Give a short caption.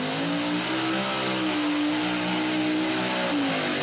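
Modified pulling tractor engines running loud.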